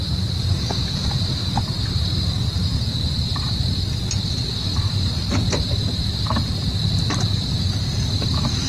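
Insects trilling steadily at one high pitch over a low, steady rumble of outdoor night ambience, picked up by a camera microphone, with a few faint ticks.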